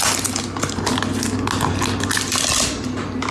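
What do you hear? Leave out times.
A 1992-93 Stadium Club basketball card pack's wrapper torn open and crinkled by hand, in irregular crackles.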